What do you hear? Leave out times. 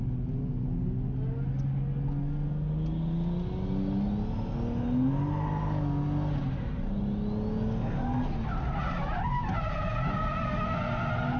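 Toyota JZX100 Mark II's turbocharged straight-six engine under load while drifting, its revs rising and falling.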